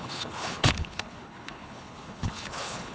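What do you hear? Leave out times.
A few quick clicks.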